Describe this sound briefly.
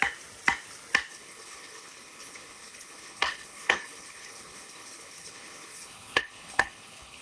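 Wooden mallet striking a wooden-handled chisel cutting into a log.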